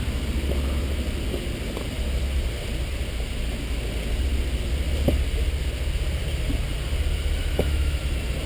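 Wind buffeting an outdoor camera microphone: a steady low rumble that swells and eases, with a couple of faint knocks about five and a half and seven and a half seconds in.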